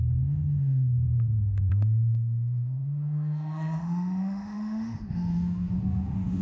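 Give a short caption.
Renault Twingo rally car engine revving hard through the gears: the pitch climbs, drops at each shift or lift, and climbs again, over and over.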